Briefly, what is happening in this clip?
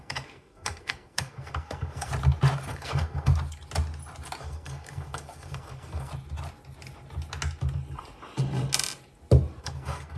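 Irregular small clicks and taps of a small screwdriver working in the plastic body of a 1/18-scale RC truck and of parts being handled on a metal workbench, as the front grille screws are undone.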